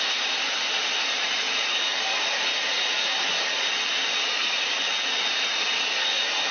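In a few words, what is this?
hair dryer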